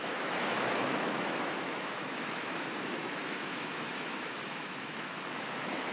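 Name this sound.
waves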